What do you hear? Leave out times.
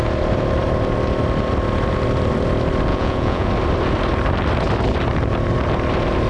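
Go-kart engine heard from on board while racing.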